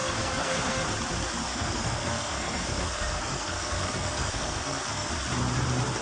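Small waterfall pouring steadily over a ledge into a stream, a constant rushing splash. About five and a half seconds in, a steady low hum joins it.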